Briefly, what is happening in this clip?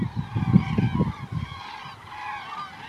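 A flock of common cranes calling, many birds' calls overlapping continuously.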